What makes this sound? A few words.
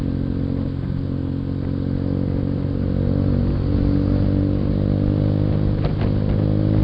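motorcycle engine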